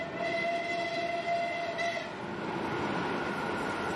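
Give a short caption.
Steam locomotive whistle sounding on one steady pitch.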